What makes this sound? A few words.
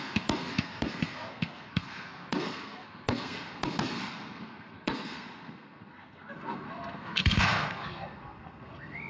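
fireworks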